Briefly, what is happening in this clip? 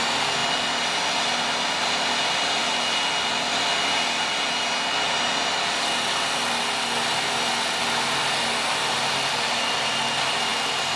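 Work Sharp Ken Onion Edition belt sharpener running, its abrasive belt grinding the steel edge of a Condor Selknam bushcraft knife: a steady grinding hiss with a thin high whine over a motor hum. The belt is removing steel to thin the wide edge bevel until the two sides meet at the apex.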